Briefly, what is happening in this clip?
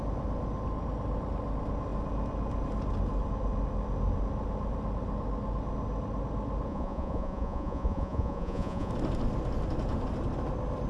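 2004 MAN NL 263 city bus's diesel engine running steadily.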